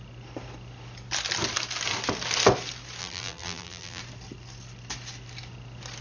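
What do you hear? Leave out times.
Power drill driving screws into ceiling fan blades, run in three short bursts.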